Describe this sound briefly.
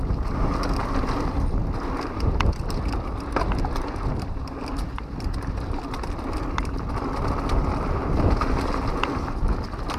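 Pivot Mach 6 full-suspension mountain bike descending a dirt trail at speed: a steady rumble of tyres over the dirt and the bike rattling, with frequent small knocks from bumps and wind on the microphone.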